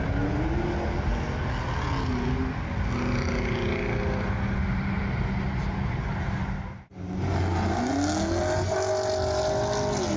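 Supercar engine accelerating hard, its pitch climbing and then dropping at gear changes. After an abrupt cut about two thirds of the way through, a second hard acceleration rises and shifts the same way.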